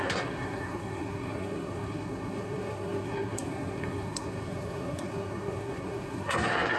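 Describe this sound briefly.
Colchester Triumph 2000 lathe with its 5.5 kW motor running steadily while the spindle speed is changed.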